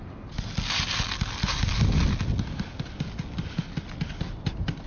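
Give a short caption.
Ground coffee being shaken out of a paper coffee bag into a paper filter cone.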